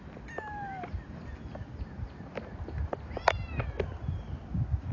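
Kittens mewing: a few short, thin calls, each falling in pitch, with light clicks and rustling in between.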